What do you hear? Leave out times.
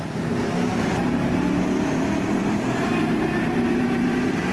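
AFV-55 tracked armoured vehicle driving hard: its diesel engine runs loud and steady, with tracks and running gear rattling.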